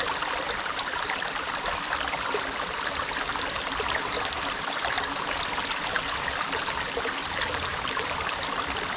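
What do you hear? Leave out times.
Forest stream flowing, a steady, even rush of running water with no pauses or sudden sounds.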